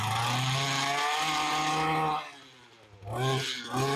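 Mantis tiller's Echo two-stroke engine held at high revs for nearly three seconds, then dropping back sharply, followed by two short throttle blips near the end. It is being run up while the high-speed carburetor mixture screw is adjusted after a carb rebuild.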